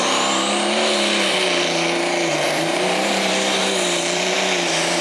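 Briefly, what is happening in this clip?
Super Stock pulling tractor's turbocharged diesel engine at full throttle, hauling the sled down the track. Its note wavers as the load changes.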